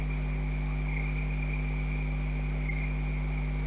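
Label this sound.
cricket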